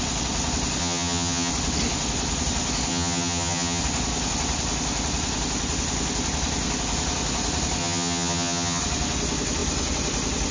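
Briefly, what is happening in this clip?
Sawmill machinery running steadily: an engine with a fast, even low throb and a constant hum, unchanging throughout.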